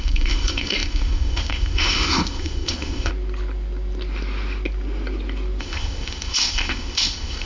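A person chewing hard salty salmiak liquorice wheels with the mouth closed, giving soft, wet chewing sounds over a steady low hum. Near the end come two sharp mouth clicks about half a second apart.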